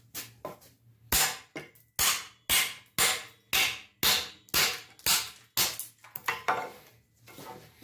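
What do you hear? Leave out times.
Hammer blows on the spine of a knife, driving the blade into the edge of a wooden board.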